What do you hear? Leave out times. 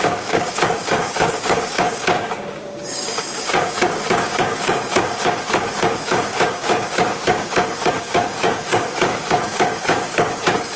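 Blacksmiths' hammers striking hot steel on an anvil while forging a pair of tongs.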